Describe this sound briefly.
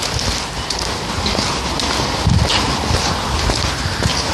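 Footsteps of a person walking on a hard paved path, shoes scuffing and ticking on the surface at an uneven pace.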